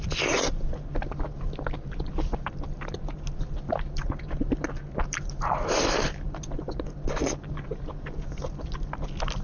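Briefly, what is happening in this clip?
Close-miked eating.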